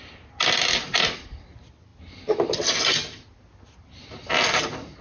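Hands picking up and setting down small loose hardware (bolts, washers, spacers) on a workbench, in three short bursts of handling noise, each under a second.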